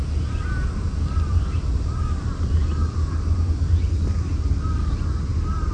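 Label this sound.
crow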